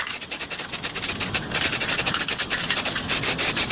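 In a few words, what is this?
sanding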